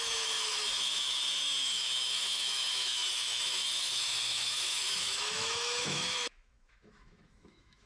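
Angle grinder with a cut-off wheel cutting through a braided oil drain line clamped in a vise. The motor's pitch sags under load as the wheel bites and climbs back as it cuts through, then the grinder shuts off abruptly about six seconds in.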